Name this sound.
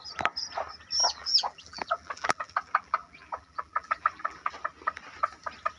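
chickens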